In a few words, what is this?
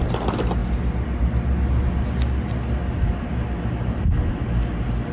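cardboard standees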